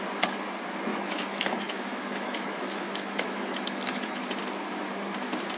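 Typing on a computer keyboard: light, irregular key clicks over a steady low hum.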